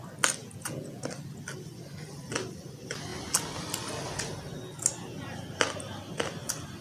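Close-up eating sounds of a person chewing: faint, scattered wet clicks and smacks at uneven intervals, about a dozen over the few seconds, over quiet room tone.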